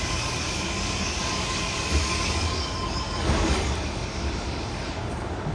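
Tangara electric train standing at a platform: a steady hiss of air starts suddenly and cuts off about four and a half seconds in, with two low thuds in between.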